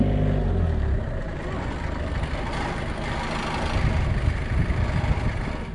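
Pickup truck towing a loaded trailer driving slowly past and pulling up. Its steady engine hum fades about a second in, leaving a noisier rumble of engine and movement.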